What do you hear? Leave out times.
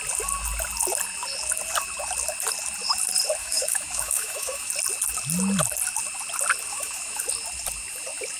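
Ballpoint pen scratching on paper in quick, short, irregular hatching strokes, with a faint steady high whine behind it.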